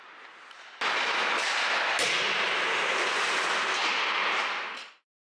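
Hockey stick tape being pulled off the roll onto a stick blade: a loud crackling rip that starts suddenly about half a second in and runs for about four seconds, with one sharp snap partway through, then fades out.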